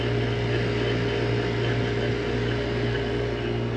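Fieldpiece HVAC vacuum pump running steadily as it evacuates an air-conditioning system, a constant motor hum.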